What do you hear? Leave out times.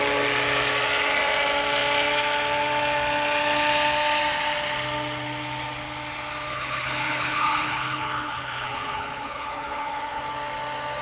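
A 500-size radio-controlled MBB Bo 105 scale helicopter with a four-blade rotor flying, giving a steady mechanical whine with rotor noise.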